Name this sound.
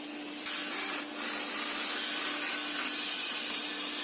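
pneumatic drill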